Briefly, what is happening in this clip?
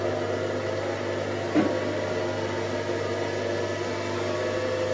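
Zoppas PMV1208B front-loading washing machine running with its drum turning.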